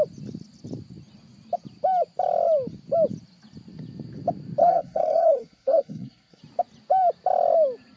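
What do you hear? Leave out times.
Spotted dove cooing.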